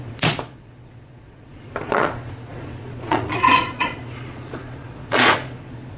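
A spring-loaded desoldering pump snaps as it fires, then tools and a circuit board are set down on a workbench with sharp knocks and a short run of ringing clinks. Three loud snaps in all, well apart, over a faint steady hum.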